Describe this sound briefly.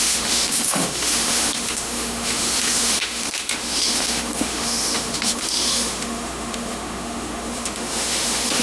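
Hands handling alligator-clip leads and wires on a paper-covered board: rustling and rubbing, with scattered sharp clicks as clips are opened and attached, over a steady faint hum.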